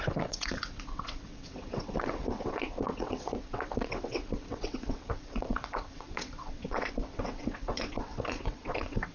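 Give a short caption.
Close-miked eating of strawberry crepe cake: soft chewing and wet mouth clicks, continuing irregularly, with a few sharper clicks.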